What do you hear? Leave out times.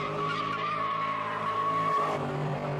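Chevrolet Camaro V8 held at high revs while the rear tyres spin in a burnout, the tyres squealing steadily over the engine.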